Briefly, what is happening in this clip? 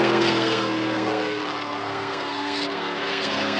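Pickup truck engine revving up and down in repeated waves while it does donuts, its rear tyres spinning and skidding on the pavement.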